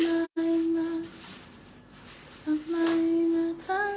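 A woman humming two long held notes at the same pitch, about a second and a half apart, the first broken by a brief drop-out.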